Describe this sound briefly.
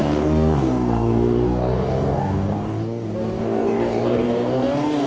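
A car engine accelerating hard away through the gears.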